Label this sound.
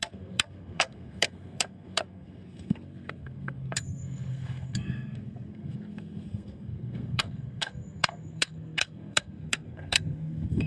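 hammer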